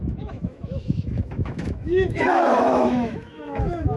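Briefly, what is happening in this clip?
Shouted calls on a football pitch during play.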